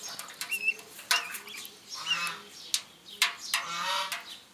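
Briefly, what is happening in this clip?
Goslings calling with repeated trilling peeps while they paddle and splash in a shallow metal tub of water.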